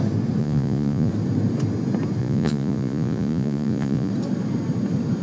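Steady cabin noise inside an Airbus A330 airliner in flight: an even rumble of engines and airflow, with a few faint clicks.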